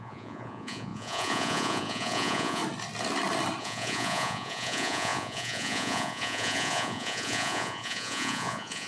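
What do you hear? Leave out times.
Wood lathe spinning a large log while a turning chisel scrapes and cuts into the rotating wood: a steady rasping with a regular pulse.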